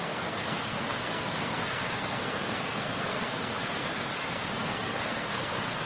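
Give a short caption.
Steady rushing of water flowing along a shallow concrete canal and spilling over its low concrete edge in small cascades.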